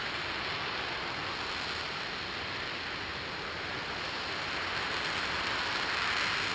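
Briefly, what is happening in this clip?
RS-25 liquid-hydrogen/liquid-oxygen rocket engine firing at full power, a loud steady rushing noise.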